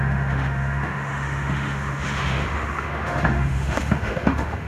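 An engine running at a steady speed, which stops about halfway through; after it come scattered short clicks and crunches.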